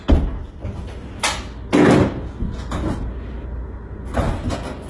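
Household handling noises: a thud, then a few short scraping or rustling sounds, the loudest about two seconds in.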